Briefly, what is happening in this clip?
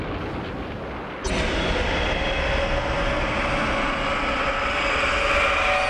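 A loud explosive rumble.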